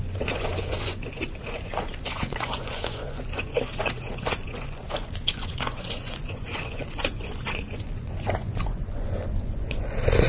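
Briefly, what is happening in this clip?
Close-miked eating of spicy cup ramen: noodles slurped in and chewed, with many wet mouth clicks.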